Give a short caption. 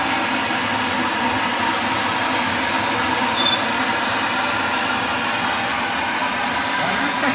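Gas burner running with a steady rushing noise under a bare sheet-iron wok, heating it during seasoning to burn off its paint coating.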